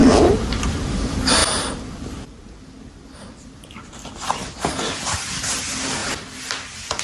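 A loud noisy sound in the first half second, then the French bulldogs' snorting breaths with faint rustles and small clicks.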